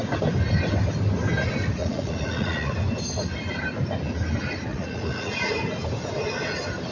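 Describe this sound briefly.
Union Pacific double-stack intermodal train's cars rolling past at speed: a steady rumble of steel wheels on rail.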